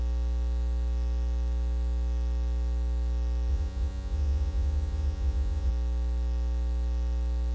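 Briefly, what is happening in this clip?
Steady low electrical hum with a faint hiss and nothing else: the empty soundtrack of a silent archival film transfer.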